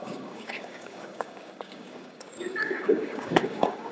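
Scattered taps and soft knocks of grapplers shifting on a gym mat, the sharpest knock about three and a half seconds in, with faint voices in the background.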